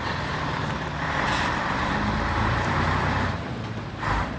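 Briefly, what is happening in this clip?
Scania 112M fire truck's diesel engine running as the truck drives away and turns back.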